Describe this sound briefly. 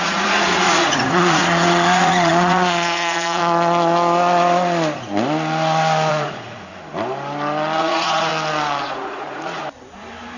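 Rally cars driven hard on a gravel stage.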